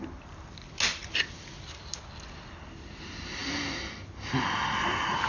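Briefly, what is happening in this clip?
Obsidian being pressure-flaked with a hand-held flaker.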